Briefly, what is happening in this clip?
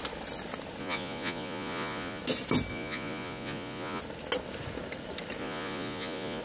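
Small hard objects being handled: scattered clicks and clinks, one louder knock.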